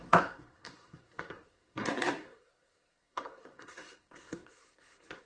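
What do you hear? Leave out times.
Hard plastic elbow fittings being pushed into a water softener's plastic bypass valve.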